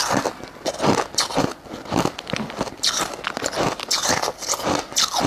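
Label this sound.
ice chewing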